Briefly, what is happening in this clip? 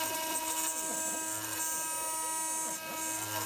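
DIY CNC mill's spindle running a coated carbide end mill through aluminium plate.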